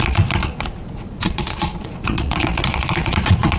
mechanical keyboard typing
Typing with a mechanical keyboard in my room.
keyboard, indoor, computer, mechanical-keyboard, field-recording, typing